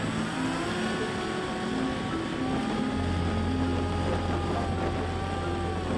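Electric motor and pusher propeller of a Bixler 3 RC plane whining, its pitch sliding up and down with the throttle, under steady wind rushing past the onboard camera's microphone.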